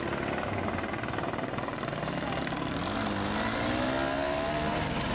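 Light helicopter flying low overhead, its rotor chopping steadily, with an engine note rising in pitch from about three seconds in.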